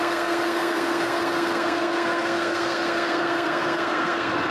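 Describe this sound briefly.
Metal lathe taking a heavy roughing cut about 80 thousandths deep on a steel shaft under power feed: the steady whine of the lathe's gearing with the hiss of the tool cutting.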